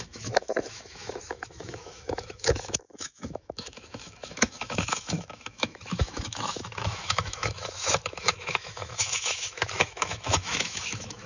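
A cardboard mailing box being handled and cut open: a blade slicing through the packing tape along its seam, with irregular scrapes, taps and knocks on the cardboard.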